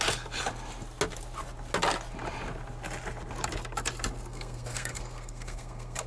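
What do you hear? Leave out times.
Hands working on 12-volt wiring in a cabinet compartment: wires rustling and being pulled through.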